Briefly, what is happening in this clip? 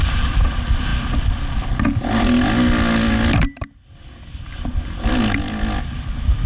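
Kawasaki 450 dirt bike's single-cylinder four-stroke engine revving up and down while riding, heard from a helmet camera with rumble from wind and the ride.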